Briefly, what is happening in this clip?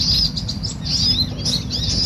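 Small songbirds chirping: a dense, unbroken run of fast, high, repeated twittering notes, typical of a bird-lure call recording for small birds such as prinias and flowerpeckers.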